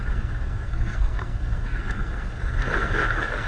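Shallow water splashing, loudest near the end, over a steady background of wind and water noise.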